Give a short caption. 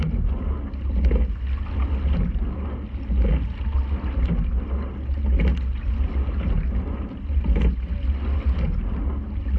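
Quadruple sculling shell under way.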